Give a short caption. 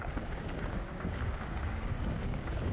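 Wind buffeting the microphone of a mountain bike's rider-mounted camera on a descent, with a dense rumble and many small knocks and rattles from the bike over rough trail.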